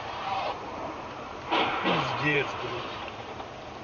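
A single sharp crash of two cars colliding, about two seconds in, then a man's short exclamation with a falling pitch.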